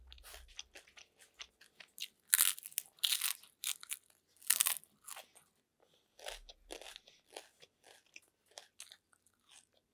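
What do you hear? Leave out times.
Close-up eating sounds: crunching and chewing of crispy chicharon (pork cracklings), many small clicks of snail shells being picked from the pile, and several loud sucks as snails in coconut milk are slurped out of their shells.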